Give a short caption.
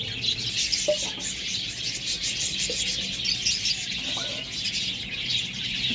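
A flock of caged lovebirds and budgerigars chattering, a dense and continuous high chirping from many birds at once.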